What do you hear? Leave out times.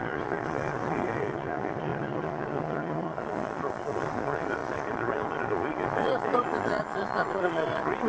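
A radio voice talking continuously, heard over the steady engine and road rumble inside a truck cab.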